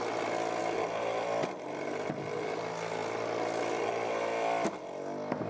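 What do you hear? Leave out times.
Flywheel shooter's electric motor and 96 mm wheel whining steadily at about 1100 RPM while three whiffle balls are launched.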